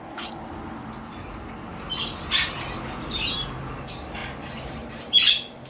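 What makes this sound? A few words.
cockatiel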